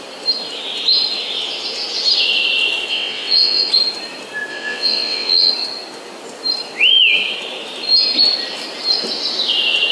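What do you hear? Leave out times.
Wild birds calling in a wetland.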